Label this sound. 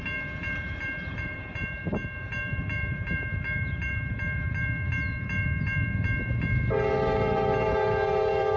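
crossing bell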